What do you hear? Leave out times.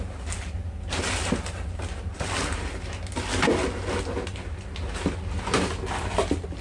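Cardboard box and plastic wrapping being handled as a cat water fountain is unpacked: rustling with scattered knocks.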